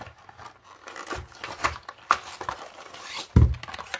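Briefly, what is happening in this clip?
Cardboard packaging being handled: a run of rustles, scrapes and light taps.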